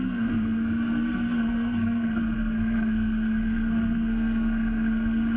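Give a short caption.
Engine of a fast-moving vehicle running at high, steady revs, dipping briefly in pitch several times as it lifts or changes gear, easing down through a longer slowdown mid-way and climbing back up.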